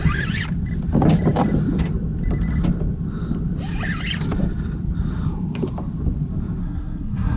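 A fishing reel being cranked in a few short spells as a hooked fish is brought in gently, its gears whirring, over a steady low rumble.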